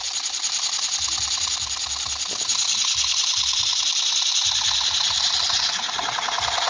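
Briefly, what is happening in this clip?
Home-built electric massage machine, a small motor in an aluminium housing driving a screw-tipped head, running with a dense mechanical buzz whose tone changes several times.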